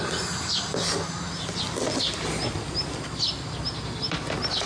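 Small birds chirping, many short high chirps repeated throughout. A few faint knocks and handling sounds come from a plastic plant tray being lifted and put down on a concrete ledge.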